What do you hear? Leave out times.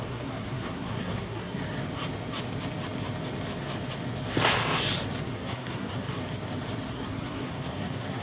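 Pencil scratching on sketchbook paper in faint short strokes.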